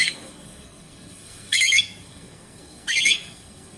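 A cockatiel giving three loud, high-pitched calls, each about a third of a second long, spaced roughly a second and a half apart.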